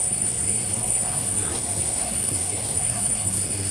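Steady wind and heavy rain noise, with a distant jet aircraft engine's whine coming in about halfway through.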